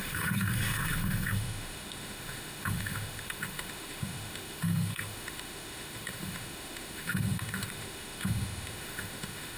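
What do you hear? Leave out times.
Stand-up paddleboard paddle strokes on calm lake water.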